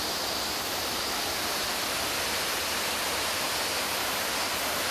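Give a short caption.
Waterfall cascading in several channels over stepped rock ledges: a steady, even rush of falling water.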